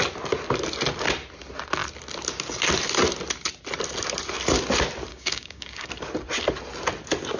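Plastic bags crinkling and cardboard packaging rustling as doll-stand parts are unpacked by hand: an irregular run of short crackly rustles and clicks.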